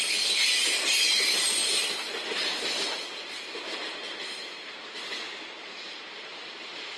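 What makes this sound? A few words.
freight train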